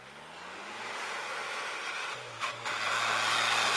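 Small off-road 4x4's engine revving hard under load as it pulls out of a muddy hole and up a dirt slope. The pitch climbs in the first second and then holds high, getting louder, and the sound cuts off suddenly near the end.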